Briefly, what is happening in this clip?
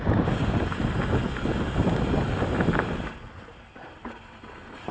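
Wind buffeting an action camera's microphone on a mountain bike riding a dirt trail, mixed with tyre rumble and small rattles and clicks from the bike.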